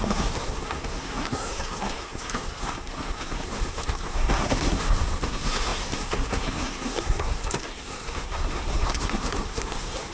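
Downhill mountain bike riding fast over a leaf-covered dirt trail: tyres rolling over leaves and roots, with a steady stream of small knocks and rattles from the bike and a low wind rumble.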